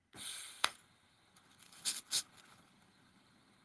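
TIG welding torch tack-welding thin stainless steel. After a faint gas hiss, a sharp click about half a second in, then a faint steady hiss while the arc burns, with another small click near the end.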